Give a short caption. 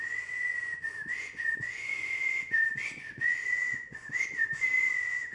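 Someone whistling one high, steady note that wavers and steps slightly up and down, like a slow near-monotone tune, with light clicking and rustling underneath.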